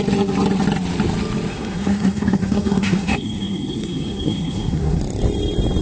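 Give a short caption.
Engine of a small pickup truck running close by as it passes, a steady hum.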